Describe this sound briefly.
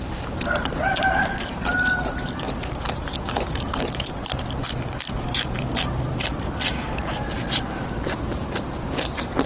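Close-up chewing and crunching on pork rib bones.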